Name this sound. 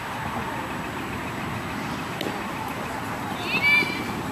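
baseball bat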